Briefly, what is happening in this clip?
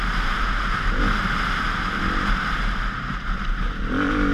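The single-cylinder four-stroke engine of a KTM EXC 350 enduro bike, heard from a camera on the bike. Its revs climb again and again as it pulls through the gears, over a steady rushing noise.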